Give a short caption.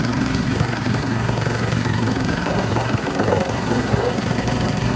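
Fishing boat's engine running steadily at a constant low pitch while the net is hauled, with occasional faint knocks from the net gear.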